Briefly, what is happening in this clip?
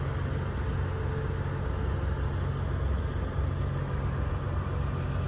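Diesel engine of a heavy tri-axle rotator wrecker running steadily as the truck pulls away.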